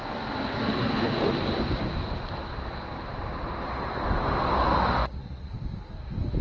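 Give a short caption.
Group of racing bicycles passing close at speed.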